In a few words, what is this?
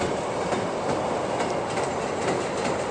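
freight train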